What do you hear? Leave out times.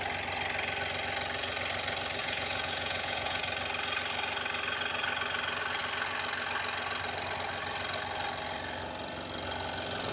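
Scroll saw running, its reciprocating blade cutting an inside cut through a thin wooden workpiece fed slowly along a drawn line.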